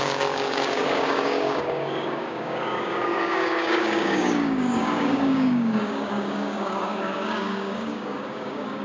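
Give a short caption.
GT race car engines at high revs as cars pass one after another, with gear changes and the pitch dropping sharply as each car goes by, several times.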